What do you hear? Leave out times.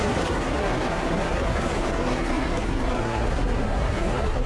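Wind buffeting the microphone over choppy water.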